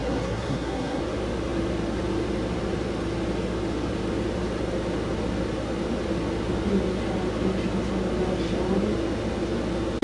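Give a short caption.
Steady mechanical hum of air conditioners running, slowly swelling in level.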